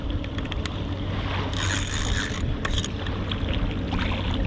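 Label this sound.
wind and water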